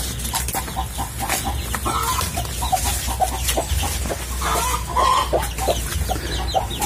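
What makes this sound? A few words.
chickens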